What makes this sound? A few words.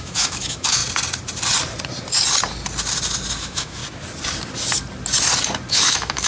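powder shaving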